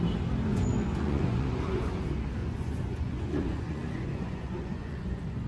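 Steady low rumble of road traffic from the street beside the stall.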